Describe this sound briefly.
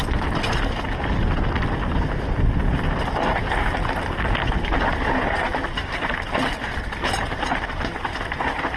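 Downhill mountain bike rolling fast over loose rock and gravel: a continuous rumble of tyres on stones with wind buffeting the camera microphone, and frequent sharp rattles and knocks as the bike jolts over rocks.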